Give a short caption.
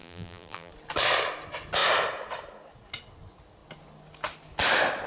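Shotguns firing at clay targets.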